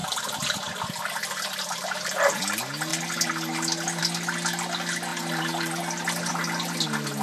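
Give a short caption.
Water pouring in a thin stream into a fish tank, splashing and trickling steadily, over a low machine hum.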